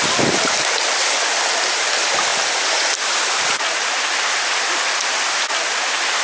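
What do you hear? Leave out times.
Mountain stream flowing at a ford.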